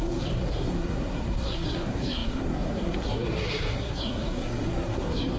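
Small birds chirping repeatedly in short high notes, with a longer call about three and a half seconds in, over a steady low rumble.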